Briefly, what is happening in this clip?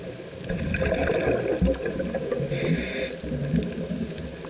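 Scuba diver breathing through a regulator underwater.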